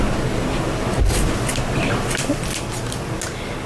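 Scissors snipping through T-shirt fabric as strips are cut on a slant: a run of short, sharp cuts, with a dull thump about a second in.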